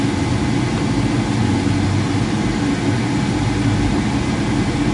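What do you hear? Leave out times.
Steady mechanical hum of a running motor or fan, holding several fixed pitches.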